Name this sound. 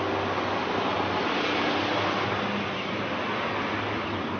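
birds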